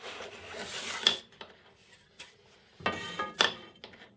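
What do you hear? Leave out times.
Knocks, clicks and scrapes of wooden stop blocks and an aluminium extrusion being handled and clamped on a table saw crosscut sled.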